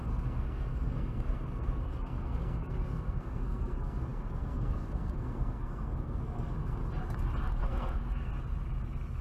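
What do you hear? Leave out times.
Steady low rumble of road and engine noise inside moving cars, recorded by dashcams.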